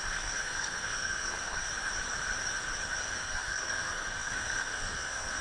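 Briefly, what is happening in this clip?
A steady high-pitched electrical whine at two pitches over a faint hiss.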